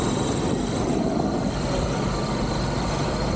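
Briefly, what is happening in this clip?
Golf cart driving along a sand beach, a steady rushing drone of wind over the microphone with a thin high whine from the cart's drive that rises and falls as its speed changes.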